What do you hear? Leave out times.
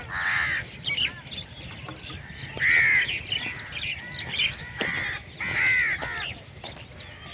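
Many birds calling at once, a busy chorus of short, repeated chirps and whistled calls.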